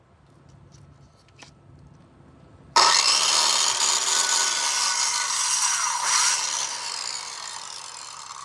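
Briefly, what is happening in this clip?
A few light handling clicks.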